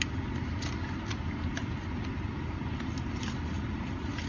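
Steady low rumble of a car idling, heard inside the cabin, with a few faint scattered clicks over it.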